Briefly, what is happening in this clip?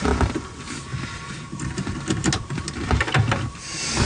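Light clicks and taps at irregular intervals, from small screws and a metal nut driver being handled at a car's dashboard trim.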